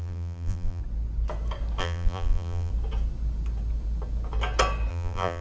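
Padlock being handled, with irregular small metallic clicks and rattles; the sharpest click comes about four and a half seconds in.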